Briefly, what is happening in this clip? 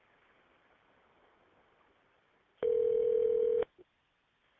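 Telephone ringback tone over a phone line.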